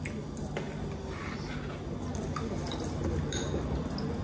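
Eating sounds: scattered wet mouth smacks and small clicks of spoons on gelato cups, over a faint low hum.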